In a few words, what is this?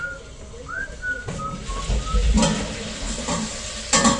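frying pan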